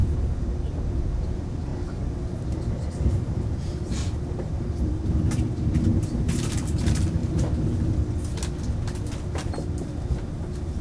Soundscapes > Indoors
Inside an AVE/TGV train - Dentro de un tren AVE
Interior de un tren AVE durante su salida de la estación y posterior marcha. Sonido de conversaciones lejanas, movimiento del vagón, etc. Editado para eliminar marcas demasiado evidentes que pudieran inutilizar la pista como fondo para cine/podcast. Interior of an AVE train during its departure from the station and subsequent movement. Sound of distant conversations, carriage motion, etc. Edited to remove any overly obvious markers that could render the track unusable as background audio for film/podcast.
trip, ave, wagon, rail, railway, tren, travel, train, viaje, tgv